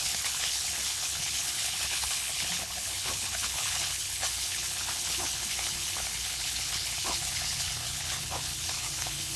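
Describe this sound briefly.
Food frying in hot oil in a pan: a steady sizzle.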